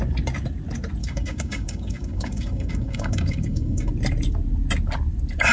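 Gulping water from a thin plastic bottle, the bottle crackling with many small clicks as it flexes under the grip. About five and a half seconds in, a short loud breath out as the bottle comes down.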